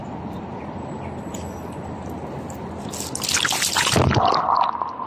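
Shallow reservoir water lapping steadily, then, about three and a half seconds in, a loud burst of splashing and sloshing as a released snakehead kicks free into the water and swims off.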